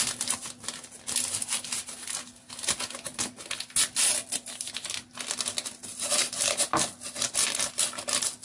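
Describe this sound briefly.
Paper sachet of baking powder being crinkled and torn open: a long run of irregular sharp crackles, with short pauses.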